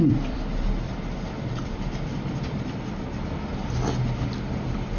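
A man eating soup with a spoon: a short hummed "mmm" that rises and falls right at the start, then quiet, with faint scattered clicks and a brief sharp click about four seconds in as he takes a spoonful.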